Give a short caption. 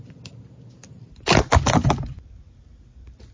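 A small clear plastic toy container and its crumbly miniature cereal-bar filling being handled by fingers.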